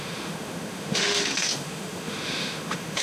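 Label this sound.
metal clinking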